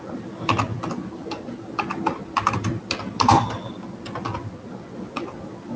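Computer keyboard typing: irregular, quiet key presses in short runs, with one louder keystroke about three and a half seconds in.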